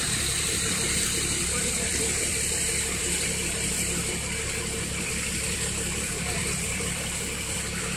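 A large bus engine idling steadily at constant speed.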